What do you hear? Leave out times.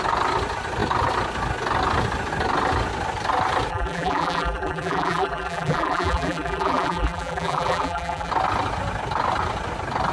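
Lorry engine idling steadily.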